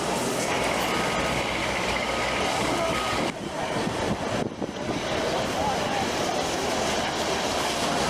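Busy city ambience: a dense, steady wash of crowd chatter and traffic noise. The sound changes abruptly about three and a half seconds in and again about a second later.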